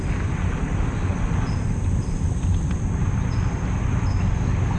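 Insects trilling steadily, with short high chirps repeating every half second to a second, over a low steady rumble.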